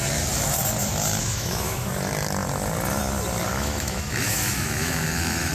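Several motocross bike engines revving at once, each rising and falling in pitch as the riders accelerate and ease off, overlapping into one loud continuous sound.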